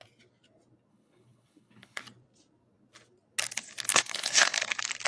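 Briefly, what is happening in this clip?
A foil trading-card pack wrapper being torn open and crinkled by hand.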